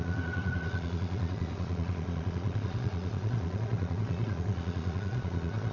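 Off-road 4x4 engine running steadily as the vehicle crawls over the rocky trail, with an even low pulsing and no revving.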